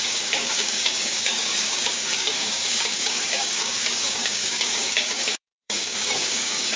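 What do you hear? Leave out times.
Vegetables sizzling and crackling in the steel wok of an automatic stir-fry machine while its mechanical stirring arm tosses them.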